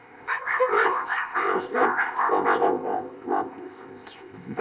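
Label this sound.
dog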